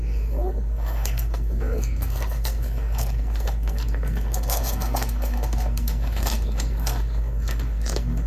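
A cat chewing dry kibble: irregular crisp crunches and clicks as it bites and chews, over a steady low hum.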